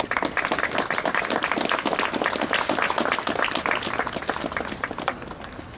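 Crowd applauding, many hands clapping at once, dying away near the end.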